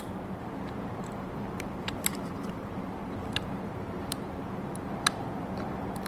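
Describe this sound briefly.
Scattered light clicks, about seven of them, from a band-type seal clasper tool being worked around a swivel-spool seal to squeeze the stretched seal back to size. A steady low shop hum runs underneath.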